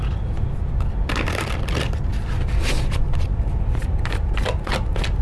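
A deck of cards being shuffled by hand: irregular crisp snaps and riffles, busiest from about one to three seconds in.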